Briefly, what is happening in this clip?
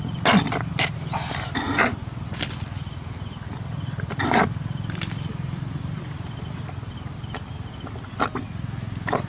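Bare hands digging and tearing at wet mud and clods, giving a scattering of short sharp slaps and cracks.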